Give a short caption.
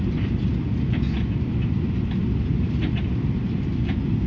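Airliner cabin in turbulence: a loud, steady low rumble of engine and airflow noise.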